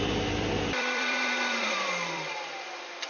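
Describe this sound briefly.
Table saw running.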